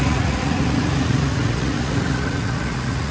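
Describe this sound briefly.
City street traffic ambience: a steady rumble and hiss of passing road vehicles.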